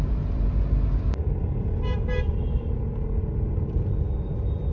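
Car road noise heard from inside the moving car's cabin, a steady low rumble, with two short car-horn toots about two seconds in.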